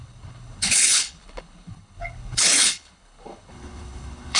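MIG welder striking three short tack welds, each about half a second of crackling hiss, with short pauses between them, tacking small steel end caps onto a bracket.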